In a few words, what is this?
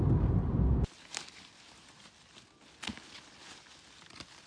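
car; plant rustling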